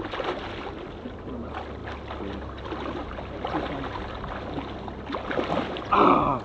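River water running, with small splashes, and a brief loud call about six seconds in.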